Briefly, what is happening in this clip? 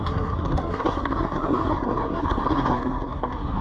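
Orbea Wild FS electric mountain bike ridden along dirt singletrack covered in dry leaves: steady tyre noise with jolts and rattles from the bike, wind on the microphone, and a steady high tone underneath.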